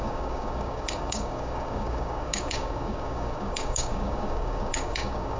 Sound effects > Objects / House appliances
A flashlight clicking on or off.